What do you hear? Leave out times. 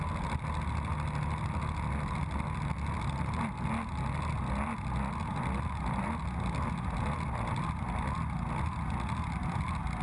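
Race boat's engine running hard at speed, over the rush and hiss of its wake and spray.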